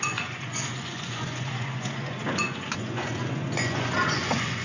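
A steel ladle clinks and scrapes against an aluminium pan as ginger-garlic paste is stirred into cooking oil, giving scattered sharp clicks over a faint sizzle and a low steady hum.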